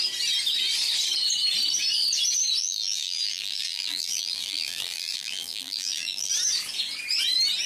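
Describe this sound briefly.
Many caged domestic canaries singing and chirping at once: a dense, unbroken chorus of high, quick trills and twitters.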